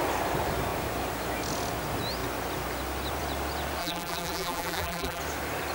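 Small birds chirping, short high notes several a second with a few quick rising calls, over a faint steady outdoor hiss.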